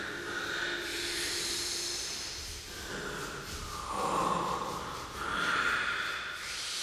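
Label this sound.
breathing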